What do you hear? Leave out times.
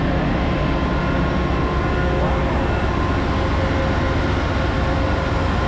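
Steady, loud machinery noise of a ship's engine room: a deep hum with several steady whining tones above it, no break or change.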